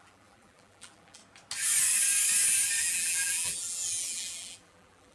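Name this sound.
electric motor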